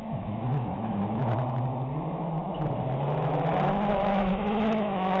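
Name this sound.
rally car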